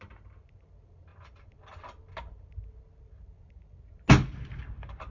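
A single suppressed rifle shot from a 22-250 bolt-action through a Thunder Beast Ultra 7 6.5 mm suppressor, about four seconds in: one sharp report with a short tail, read at about 130 dB at the shooter's ear. A few light clicks come before it as a round is handled.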